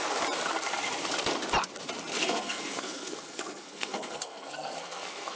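Body-worn camera jostling and rubbing against clothing and gear as a deputy moves quickly on foot with a spike strip bag, with footsteps and many light metallic clinks. A sharp knock comes about one and a half seconds in.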